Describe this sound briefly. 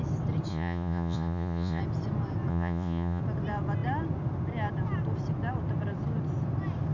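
Steady low drone of a Boeing airliner's cabin in flight, engine and airflow noise, with faint chatter of other passengers and a few small clicks.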